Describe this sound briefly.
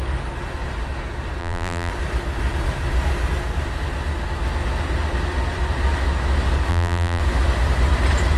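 BNSF GE Dash 9-44CW diesel locomotives running at low speed with a steady low rumble.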